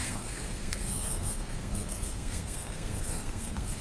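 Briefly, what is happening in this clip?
Pen writing a word by hand on a workbook page: faint, uneven scratching strokes of the pen tip on paper.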